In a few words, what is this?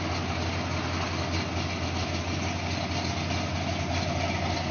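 truck engine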